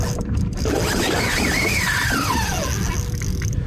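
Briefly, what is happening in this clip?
Steady low rumble of a boat on the water, with scattered mechanical clicking and rattling.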